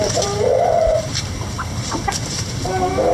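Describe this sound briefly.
Backyard chicken flock clucking softly while feeding, a scatter of short low calls.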